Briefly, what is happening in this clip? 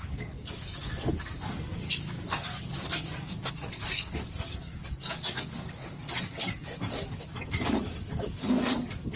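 Timber shuttering planks being handled and passed up through steel scaffolding: irregular knocks and clatter of wood against wood and metal.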